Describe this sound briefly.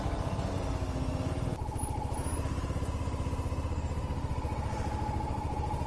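Royal Enfield motorcycle engine running at low revs with an even, steady chug while the bike creeps along in slow traffic.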